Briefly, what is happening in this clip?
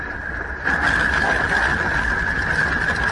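A fixed outdoor camera shaking in a strong earthquake.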